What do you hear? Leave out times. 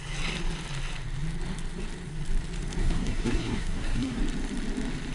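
Wind rumbling on the microphone of a pole-mounted action camera, with the hiss and scrape of a snowboard sliding over packed snow.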